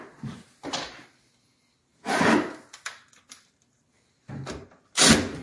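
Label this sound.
cordless drill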